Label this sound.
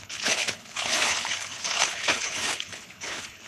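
plastic bag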